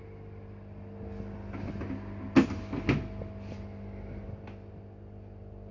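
Steady low electrical hum from aquarium equipment, with two light knocks about two and a half seconds in.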